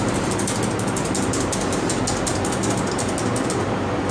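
Laptop keys clicking in a quick, irregular run of light taps, which stops a little before the end.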